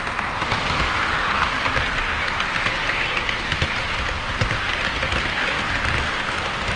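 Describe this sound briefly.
HO scale model train wheels rolling on KATO Unitrack, making a steady rushing rattle with irregular small knocks as the wheels cross rail joints.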